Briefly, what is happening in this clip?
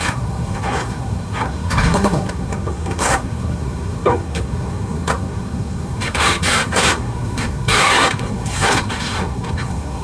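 Irregular clicks, knocks and short rubbing scrapes as a Fat Bob gas tank is worked loose by hand and lifted off a Harley-Davidson Ironhead Sportster's frame.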